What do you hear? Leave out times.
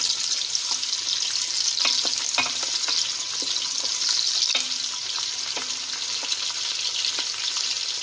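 Sliced onions sizzling in hot oil in an aluminium pressure cooker as they are browned, stirred with a wooden spoon that now and then knocks against the pot.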